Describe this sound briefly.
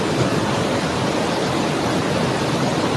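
Loud, steady rushing noise of a violent windstorm, wind and rain, roaring over a handheld camera's microphone.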